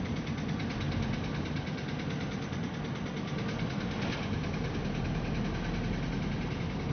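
Car engine and road noise heard from inside the cabin while driving, a steady even drone. It breaks off for a moment near the end.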